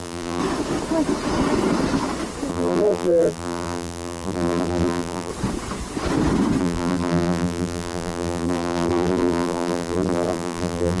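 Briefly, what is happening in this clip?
Dog sled runners sliding over packed snow, a steady, uneven scraping noise, with wind on the microphone.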